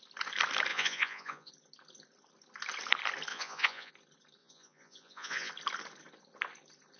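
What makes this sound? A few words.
bird bathing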